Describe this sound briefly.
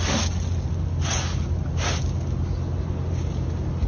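Broom sweeping wet pavement.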